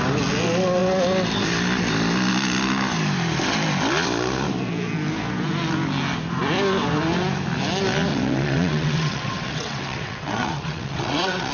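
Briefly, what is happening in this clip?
MX2-class motocross bikes racing, their engines revving up and down over and over as the riders open and close the throttle.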